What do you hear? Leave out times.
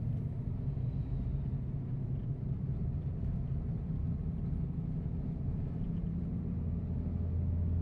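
Car on the move: a steady low rumble of engine and road noise.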